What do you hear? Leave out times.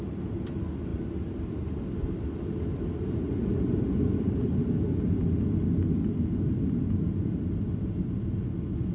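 Cabin noise of a Boeing 737-800 heard from a window seat.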